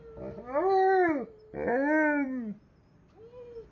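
Young shepherd dogs howling in answer to a tornado siren: two long howls, each rising then falling in pitch, then a shorter, fainter howl near the end.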